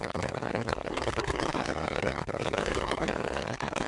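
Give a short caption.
Wind rushing and buffeting over the onboard camera's microphone on a Zongshen electric racing motorcycle at speed. It is a steady noisy rush with no engine note, easing slightly a couple of times.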